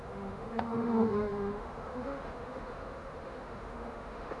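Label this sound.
bees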